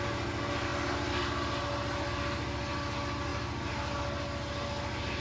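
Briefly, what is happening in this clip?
Diesel-electric freight locomotives (GE AC44i and EMD SD70ACe) working hard under full load up a grade at the head of a heavy iron-ore train, a steady deep engine rumble with a constant whine on top.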